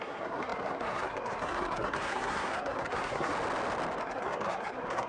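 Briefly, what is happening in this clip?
John Deere 310SE backhoe's 4.5 L turbo diesel engine running.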